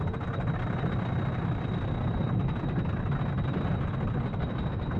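A Gravity Group wooden roller coaster's lift-hill chain hauling the train uphill: a steady, fast mechanical clatter over a low rumble, with a thin, steady high whine.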